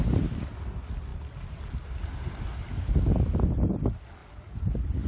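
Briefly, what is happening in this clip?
Wind buffeting a mobile phone's microphone at the seashore.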